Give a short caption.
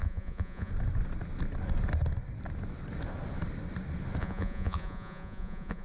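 Mountain bike ridden fast down a dirt singletrack, heard from a helmet-mounted camera: wind buffeting the microphone as a low rumble, with tyres on dirt and the bike rattling and clacking over bumps.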